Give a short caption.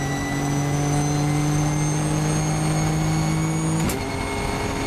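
Nissan GT-R GT3 race car's twin-turbo V6 at full throttle, heard from inside the cockpit, rising in pitch through the gears with three quick upshifts.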